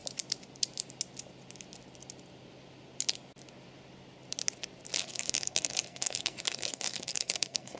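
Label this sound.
plastic packet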